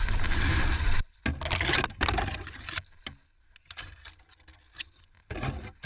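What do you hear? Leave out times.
IRBIS Mukhtar motor tow tug driving through shallow flood water, a dense rumbling and splashing noise.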